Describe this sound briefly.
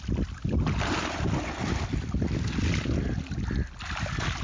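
Wind buffeting the microphone, with a water buffalo sloshing in a muddy wallow as it heaves itself up and stands in the water.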